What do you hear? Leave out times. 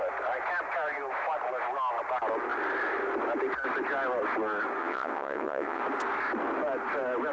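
Air-to-ground radio link from a Mercury spacecraft: a hissing, narrow-band channel with faint, garbled voices breaking through the static. A steady tone comes and goes.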